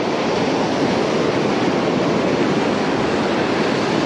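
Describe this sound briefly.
Ocean surf breaking and washing up the beach close by: a steady rush of whitewater and foam.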